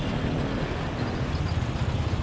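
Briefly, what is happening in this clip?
Motorcycle tricycle's engine running while riding along a street, with steady road noise.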